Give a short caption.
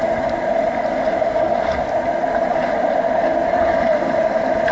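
Shallow river water running over rocks: a steady rushing gurgle.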